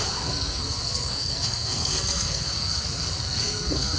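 A steady, high-pitched drone of insects chirring in the undergrowth.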